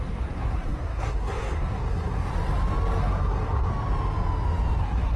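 Low rumble of city traffic, with a brief horn blast about a second in. Then a siren's tone rises slightly and slowly falls in pitch over the last few seconds, as an emergency vehicle passes.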